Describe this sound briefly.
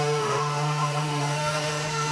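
Small petrol engine of a shoulder-slung grass trimmer running at high revs as its head works weeds out of brick paving.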